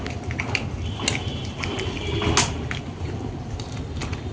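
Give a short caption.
A cat eating cooked fish off a metal plate, chewing with irregular, sharp little clicks and crunches.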